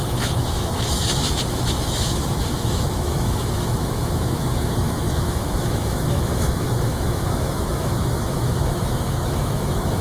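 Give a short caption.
Steady low outdoor background rumble.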